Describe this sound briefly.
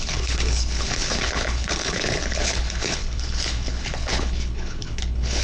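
Bubble wrap and plastic packing being crinkled and torn open by hand, a steady run of crackles with a few louder snaps.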